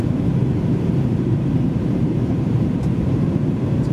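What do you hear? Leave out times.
Steady cabin noise of an Airbus A321-200 in flight on approach: the even low rush of airflow and jet engines heard from a window seat.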